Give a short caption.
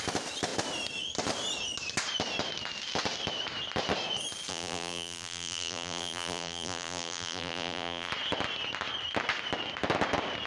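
Fireworks going off in rapid succession: a dense run of bangs and crackles from aerial shells and a multi-shot cake, with a high wavering whine beneath.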